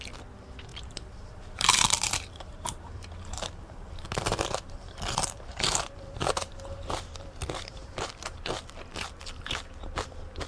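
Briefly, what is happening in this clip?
Crispy fried chicken-skin chicharon being bitten and chewed close to the microphone: crackling crunches throughout.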